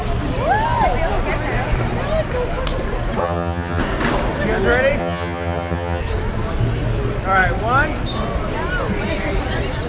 Fun at Barton Springs, Austin, Texas - Fun at Barton Springs
Fun with friends at Barton Springs in Zilker Park. Carefree people, swimming, diving board, distant drumming, laughter, families, splashing water.
Church Audio CA-14 omnis with binaural headset > Tascam DR100 MK-2